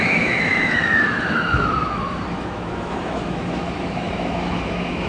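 JR West electric multiple unit running, its traction motors and inverter whining over the rumble of the train. A clear tone glides down over about the first two seconds, and a fainter tone begins rising near the end, the pitch following the motors' speed.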